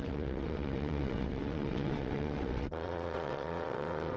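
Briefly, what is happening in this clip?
A seismic thumper truck's engine runs loudly and steadily.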